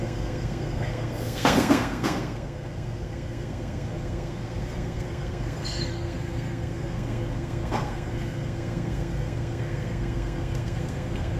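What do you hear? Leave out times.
Steady hum of welding equipment.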